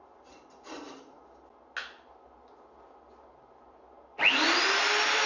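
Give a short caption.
A few light knocks and clicks as the workpiece and clamp are handled.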